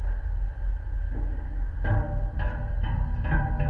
Stena Line, North Sea - up and down
metal steps on deck
26 August 2022